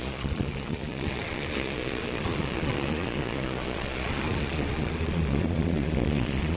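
Wind buffeting the microphone over the steady rush of surf breaking on a beach.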